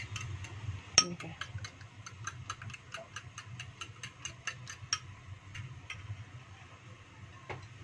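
Metal spoon beating eggs in a ceramic bowl, clinking against the bowl about three or four times a second, with one much louder clink just under a second in. The beating stops about two-thirds of the way through.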